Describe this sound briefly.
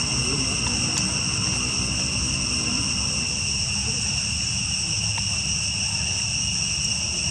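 A steady, high-pitched insect chorus droning without a break.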